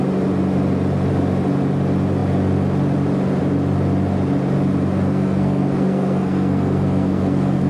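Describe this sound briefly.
Cessna 421's twin geared, turbocharged Continental flat-six engines and propellers running at climb power, heard inside the cabin as a loud, steady drone.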